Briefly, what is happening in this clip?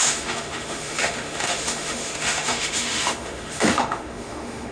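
Handling noise of a small cardboard carton and a plastic tube of skin cream being taken out of it: light rustling with a few short clicks.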